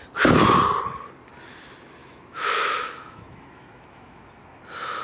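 Heavy, out-of-breath breathing close to the microphone: three loud breaths about two seconds apart.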